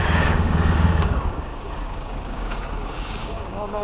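Motorcycle engine idling, a steady low rumble that drops away a little over a second in, with a short hiss at the start.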